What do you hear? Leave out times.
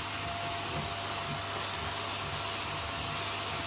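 Vacuum cleaner running with a floor tool on the hose, sucking star confetti and small debris off a carpet.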